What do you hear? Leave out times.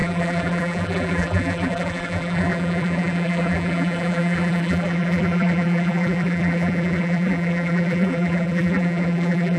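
Boat travel lift's engine running with a steady low hum as the hoist carries a slung boat.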